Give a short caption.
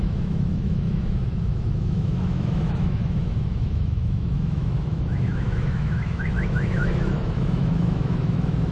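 Steady low rumble of a motorcycle on the move: engine and wind on the rider's microphone, with road traffic around.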